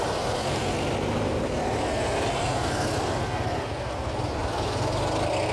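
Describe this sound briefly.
Ride in a motorcycle tricycle through city traffic: its engine runs with a steady low hum under constant road noise, while cars and motorcycles pass close by in swells.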